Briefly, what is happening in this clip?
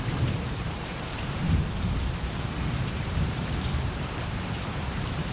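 Steady rain falling on wet paving during a thunderstorm.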